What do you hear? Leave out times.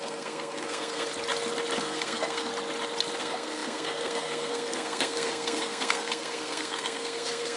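Water trickling and splashing through a Desert Fox spiral gold wheel and its tub, over the steady hum of the wheel's small electric motor and pump.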